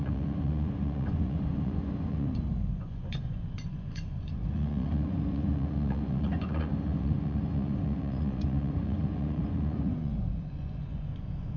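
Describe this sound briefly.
Excavator's diesel engine running near the truck, alternating between high revs and idle.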